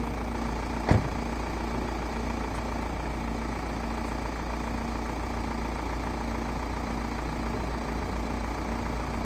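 Vehicle engine idling steadily with a low hum, and one sharp click about a second in.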